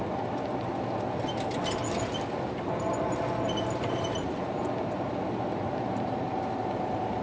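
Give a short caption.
Cabin sound of a 2017 MCI J4500 motor coach cruising, heard from a passenger seat: its Detroit Diesel DD13 engine and Allison B500 driveline running steadily under road and tyre noise, with a steady whine.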